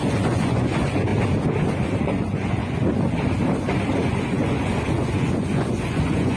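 Running noise of a moving passenger express train, heard at an open window: a steady rumble of wheels on the track mixed with wind rushing past and buffeting the microphone.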